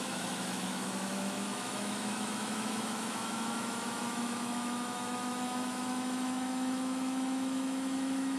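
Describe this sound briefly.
A 3D-printed Tesla turbine with a CD-disc rotor runs on compressed air at about 100 PSI: a loud rush of air with a humming whine.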